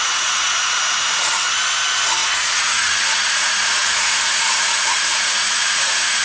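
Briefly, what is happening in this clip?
DeWalt Atomic cordless drill spinning a yellow Roloc abrasive disc against a small-engine crankcase's gasket surface, grinding off old gasket material.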